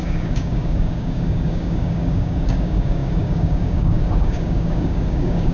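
Toronto TTC streetcar running along its track: a steady low rumble of motors and steel wheels on rail, with a few faint clicks.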